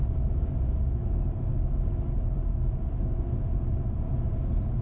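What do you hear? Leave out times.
Steady road noise inside a moving car's cabin: a low rumble of tyres on asphalt and the engine, with a faint steady hum over it.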